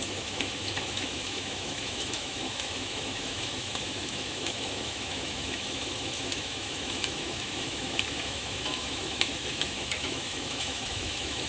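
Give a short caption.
Corn fritters shallow-frying in hot oil: a steady sizzle with frequent small pops and crackles.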